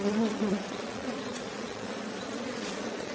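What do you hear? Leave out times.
Honeybee swarm buzzing steadily around the cluster.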